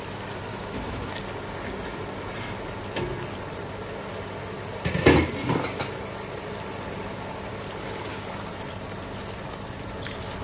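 Onion masala with tamarind water cooking in a pot, with a steady sizzling hiss. A few light knocks and a louder clatter of metal cookware come about five seconds in.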